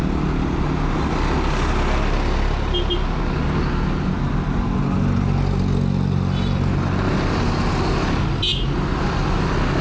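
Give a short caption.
Motor scooter engine running steadily under way, with road noise and passing traffic, heard from the rider's seat.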